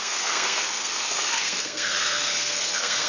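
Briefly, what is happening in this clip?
Loud, steady hiss and rattle of a large batch of hot cooked river snails in a big stainless-steel stir-fry pot as they are scooped out and poured.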